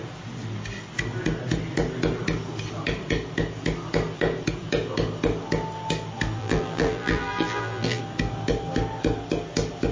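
Wooden pestle pounding ginger and spices in an unglazed clay pot: a steady run of knocks, about three to four a second, starting about half a second in.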